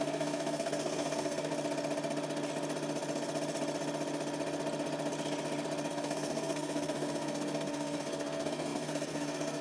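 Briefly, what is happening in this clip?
Super 8 film projector running, a steady mechanical whirr with a constant hum, picked up by a camcorder microphone in the room.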